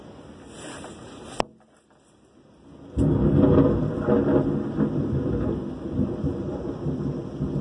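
Thunder: a sudden loud clap about two and a half seconds in, then a long rolling rumble that rises and falls. Before it, a steady hiss of rain cuts off with a click, followed by a second of near silence.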